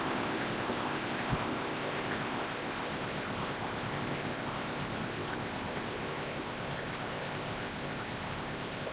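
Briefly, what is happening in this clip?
Small rocky waterfall splashing and cascading over stones: a steady, even hiss of falling water, bright rather than deep, with no change throughout.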